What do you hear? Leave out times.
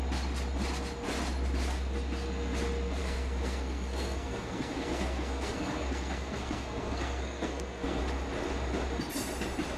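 Long Island Rail Road train of EMD DE30AC diesel-electric locomotives and Kawasaki C3 bilevel coaches rolling slowly past, with a steady deep rumble throughout.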